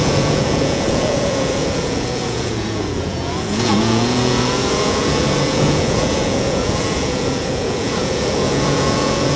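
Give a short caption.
Yamaha YXZ1000R side-by-side's three-cylinder engine running under way.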